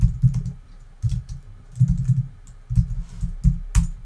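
Typing on a computer keyboard in short bursts of rapid keystrokes, with brief pauses between the bursts.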